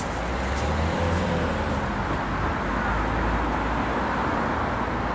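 Steady outdoor background noise: an even hiss with a strong low rumble underneath and no distinct events.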